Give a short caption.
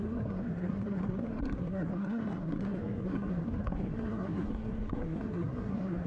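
Steady wind rumble on a bicycle-mounted camera's microphone while riding, mixed with road and street-traffic noise.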